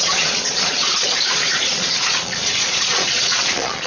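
Kitchen tap running into a stainless-steel sink as hands are washed under the stream; the water cuts off suddenly near the end.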